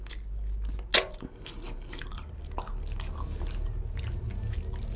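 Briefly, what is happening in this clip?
Fingers kneading rice into oily fish curry gravy on a plate: wet squishing, with a few sharp clicks.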